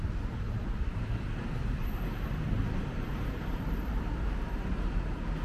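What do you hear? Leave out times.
Steady rumble of city road traffic, with no single vehicle standing out.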